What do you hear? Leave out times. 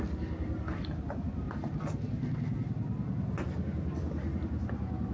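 Open-air city ambience: a steady low rumble of distant traffic with faint voices in the background, and scattered light clicks and taps, likely footsteps on stone steps.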